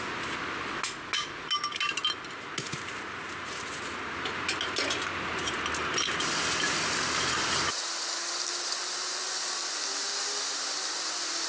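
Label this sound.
knife on wood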